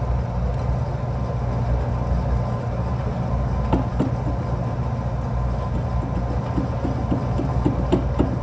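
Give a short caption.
Atlas metal lathe running while a large twist drill in the tailstock chuck drills into 2-inch hex stock.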